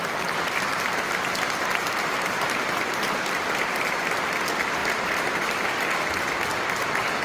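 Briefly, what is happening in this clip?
A church congregation applauding: many people clapping at once, breaking out suddenly and keeping up steadily as one long ovation.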